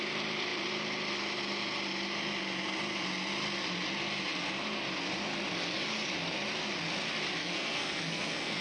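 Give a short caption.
Turbocharged pro stock diesel pulling truck at full throttle under the load of a pulling sled, its engine note wavering as it hooks and hops.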